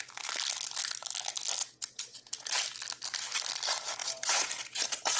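Crinkling and crunching of an Upper Deck SP Authentic hockey card pack wrapper as it is handled and opened, in a run of short crackly bursts.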